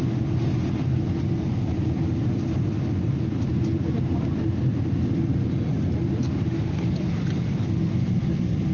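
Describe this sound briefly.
Steady, loud cabin noise of an airliner in flight, heard from a window seat: an unbroken, mostly low-pitched rumble of engines and rushing air.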